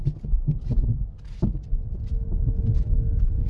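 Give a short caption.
Irregular low thumps and knocks with scattered clicks.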